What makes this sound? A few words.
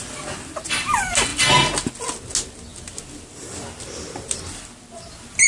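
puppy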